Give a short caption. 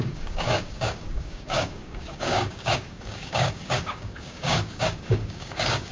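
Stainless steel knife chopping and shaving the husk of a green young coconut.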